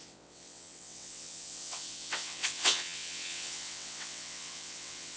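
Protective plastic film being peeled off the XP-Pen Innovator 16 pen display's screen: a steady crackling hiss as the film lifts away, with a few sharp clicks about two and a half seconds in. A satisfying film peel.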